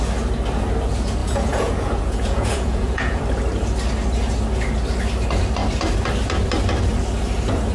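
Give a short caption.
Plastic spatula stirring a watery tomato broth in a granite-coated pan: liquid sloshing, with the spatula clicking and knocking against the pan.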